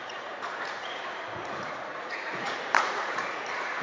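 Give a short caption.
Badminton rackets striking a shuttlecock in a rally: about five sharp smacks spaced unevenly.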